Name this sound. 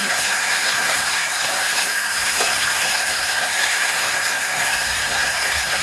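water tap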